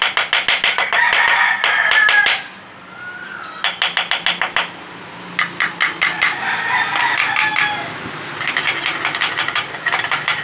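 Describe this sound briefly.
A hammer tapping a steel punch on a scooter's CVT secondary sliding sheave and clutch assembly.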